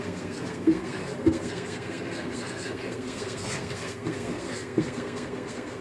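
Marker pen writing on a whiteboard: quiet rubbing of the felt tip as letters are formed, with a few short, slightly louder strokes.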